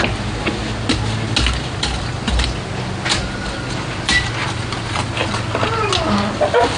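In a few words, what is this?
trowel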